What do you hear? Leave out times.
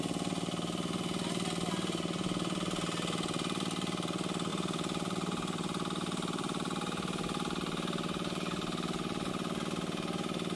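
Engine of a turtle-tiller hand tractor running steadily while it works through a flooded, muddy rice paddy.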